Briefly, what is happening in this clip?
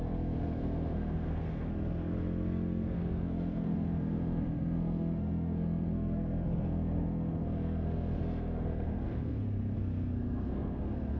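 ATV engine running steadily while riding.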